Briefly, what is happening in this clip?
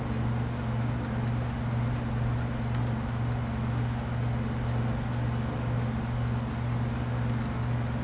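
A steady low hum throughout.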